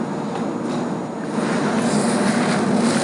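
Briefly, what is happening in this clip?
Plastic produce bags rustling close to the microphone as they are handled and put into a plastic shopping basket.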